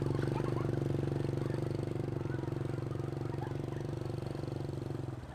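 Small motorbike engine running at a steady pitch under light throttle, easing off slightly about five seconds in.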